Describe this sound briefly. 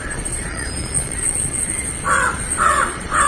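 Crows cawing in short series of two to four calls, with pauses between the series. A faint steady high whine and small high chirps run underneath.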